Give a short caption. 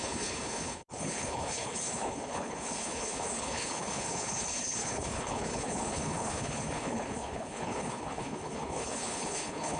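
Indian Railways passenger coaches rolling past close by on the adjacent track, wheels clattering over the rail joints with a few high-pitched wheel squeals.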